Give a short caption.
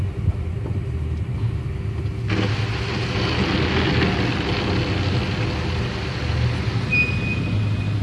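Low steady rumble of an idling car and automatic car-wash machinery, heard from inside the car's cabin.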